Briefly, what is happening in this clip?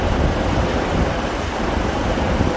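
Steady low rumble of railway station ambience under a large train shed, with a passenger train idling at the platform.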